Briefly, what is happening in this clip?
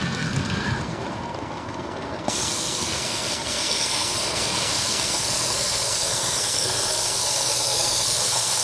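A 7.5-inch gauge live steam locomotive and its riding cars rolling along the track, wheels running on the rails.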